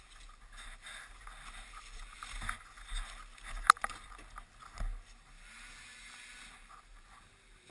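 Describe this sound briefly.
Snowmobile engine running at low throttle.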